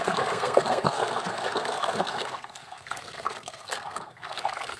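Hand-washing a plastic toy truck in a basin of muddy water: splashing and sloshing, busiest over the first couple of seconds, then lighter, with another splash about four seconds in.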